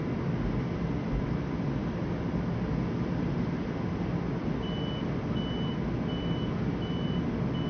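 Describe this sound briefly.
M7 electric commuter train standing at the platform, its steady low hum running.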